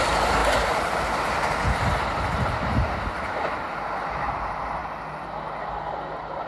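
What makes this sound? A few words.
train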